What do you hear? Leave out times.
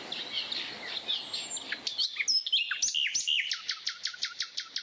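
Several songbirds singing: short whistled notes and rapid trills from more than one bird, over the steady rush of a mountain stream.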